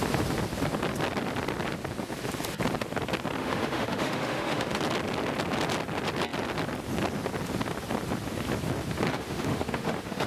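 Strong storm wind blowing hard across the microphone, a loud continuous rumble with constant gusty buffeting.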